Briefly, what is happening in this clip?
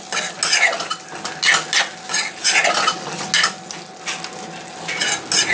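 Metal spatula stirring chicken gravy in a wok, scraping and clinking against the pan in a string of short, irregular strokes, over a faint sizzle of the gravy cooking. A spoonful of butter is being stirred in.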